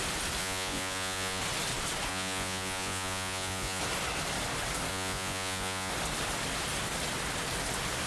São João, Portugal - Rainstorm Lisbon
Rainstorm in Lisbon.
Sounds of Rain, thunders and airplanes.
ZoomH4n
13 November 2014